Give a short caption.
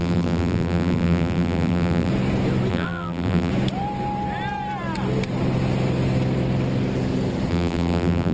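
Light single-engine plane's piston engine and propeller droning steadily at climb power, heard from inside the cabin.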